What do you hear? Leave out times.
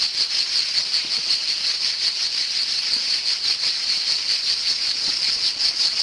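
Insects buzzing in a steady, high-pitched, continuous chorus.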